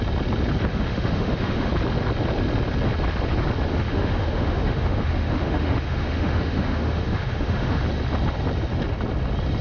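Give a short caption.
Motorcycle running at a steady cruise, a low engine drone mixed with wind noise on the microphone.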